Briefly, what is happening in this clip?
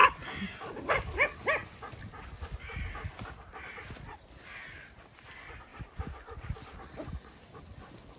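Small dogs yapping as they chase sheep.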